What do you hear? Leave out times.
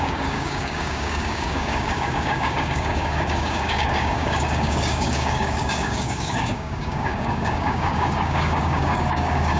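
Heavy diesel earthmoving machinery working: a big diesel engine running under load that swells and eases, over a continuous metallic clatter and rattle.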